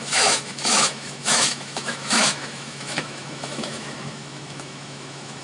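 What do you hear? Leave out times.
Compression tape being pulled off its roll and wound around an elastic hip wrap.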